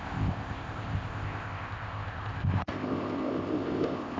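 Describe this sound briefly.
Idling engines of stationary emergency vehicles, a steady hum over a haze of rain noise with scattered small taps.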